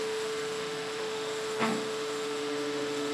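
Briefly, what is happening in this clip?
Bandsaw running with a steady hum while its blade cuts through a thick block of black walnut.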